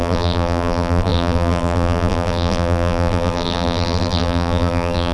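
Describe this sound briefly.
A narrowboat's inboard diesel engine running steadily while cruising, with small birds chirping now and then over it.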